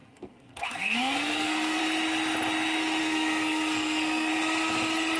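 Electric hand mixer switched on about a second in, its motor whine rising quickly to speed and then running steadily as the beaters whisk egg batter in a bowl.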